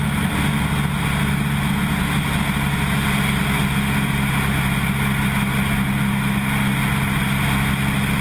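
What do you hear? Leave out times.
Light floatplane's piston engine and propeller running steadily in flight, with heavy rushing wind on a microphone mounted outside the aircraft.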